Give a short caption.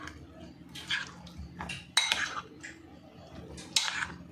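Steel spoon stirring cauliflower florets through thick batter in a glass bowl, clinking and scraping against the glass in irregular strokes, with soft wet squelches in between.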